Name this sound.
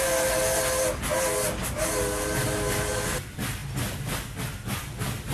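steam locomotive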